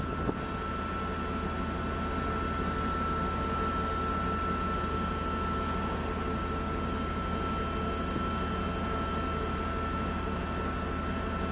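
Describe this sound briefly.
Lifeboat davit winch running steadily as it hoists the enclosed lifeboat, a low mechanical hum under a steady high whine.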